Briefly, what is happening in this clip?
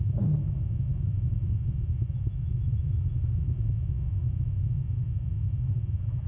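Steady low rumble of wind buffeting an outdoor camera microphone, loud and unbroken.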